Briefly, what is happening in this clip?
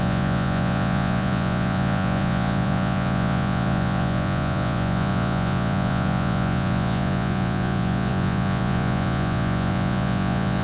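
Small single-cylinder air-cooled diesel engine running steadily at constant speed, belt-driving a rice milling machine under test.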